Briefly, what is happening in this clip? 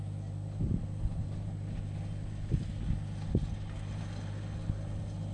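Compact front-loader tractor's engine running steadily as the tractor drives toward the listener, its hum growing louder throughout.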